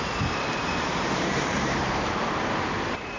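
Street ambience: steady road-traffic noise with a low vehicle engine hum, falling away a little just before the end.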